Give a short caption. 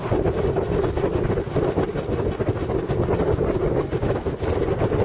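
Car driving along, heard from inside the cabin: a steady rumble of engine and tyres on the road, with a constantly wavering loudness.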